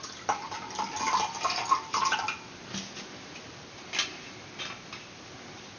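Vodka pouring from a bottle into a glass measuring cup: a faint trickle whose pitch rises slightly as the cup fills, stopping about two and a half seconds in. A few light clicks follow as the bottle is handled.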